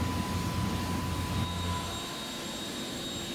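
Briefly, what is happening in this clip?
Pressure washer spraying a jet of water onto a truck wheel and tire, with the machine's steady hum underneath.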